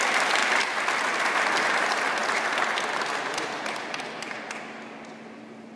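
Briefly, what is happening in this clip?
Audience applauding.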